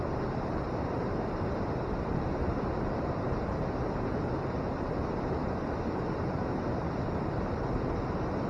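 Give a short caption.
River water pouring over a weir and churning below it, running high: a steady, unbroken roar with its weight in the low and middle range.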